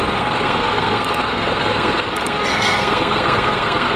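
A real dump truck's engine running steadily and loudly while the truck tips its raised bed.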